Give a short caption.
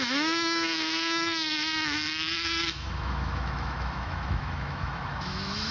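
Yamaha Banshee's 350 twin two-stroke engine revving hard as the quad pulls away.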